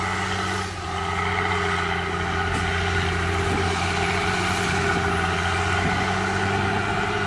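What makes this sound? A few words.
bulldozer engine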